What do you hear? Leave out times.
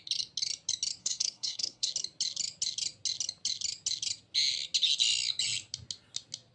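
Swiftlet lure-call recording played through two AX65 horn tweeters.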